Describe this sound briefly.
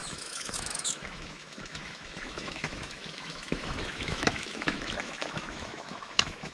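Water pouring from a spout into a plastic barrel, a steady splashing trickle, with scattered knocks of footsteps on the rocky trail.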